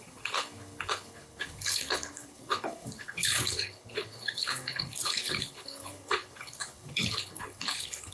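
Close-miked wet chewing and slurping of Chapagetti, instant black-bean-sauce noodles, with many short irregular smacks and clicks from the mouth.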